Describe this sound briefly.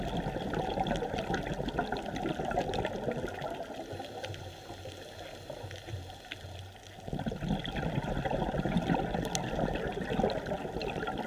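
Underwater water noise picked up on a scuba dive.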